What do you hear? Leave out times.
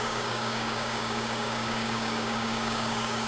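Bridgeport milling machine running at low spindle speed with a steady hum, as an adjustable boring head takes a slow cut through a throttle body spacer.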